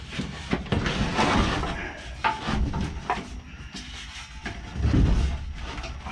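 Handling noise: scattered knocks, clicks, scrapes and rustling, with one heavier thump about four and a half seconds in.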